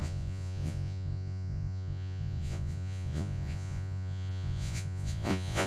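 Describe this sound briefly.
Steady low mechanical hum.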